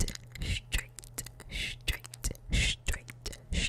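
Close-miked ASMR mouth sounds: whispering with short hissy sibilants, broken by quick wet clicks and smacks of gum chewing.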